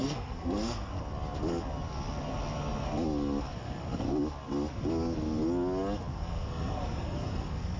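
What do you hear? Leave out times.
2015 Beta 250RR's two-stroke single-cylinder engine under way on a trail, repeatedly revving up and backing off with the throttle, over a steady low rumble.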